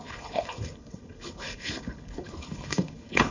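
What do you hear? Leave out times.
Hands rubbing salt and pepper into the skin of a raw duck in a glass baking dish: soft wet squelching and rubbing with scattered light knocks against the glass.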